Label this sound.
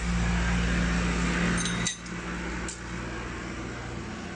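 motor vehicle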